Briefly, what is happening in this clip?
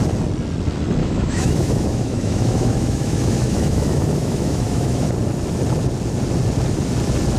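Wind buffeting a moving camera's microphone, a continuous rushing with a heavy low rumble, broken by a few brief knocks and dips as it rolls along the pavement.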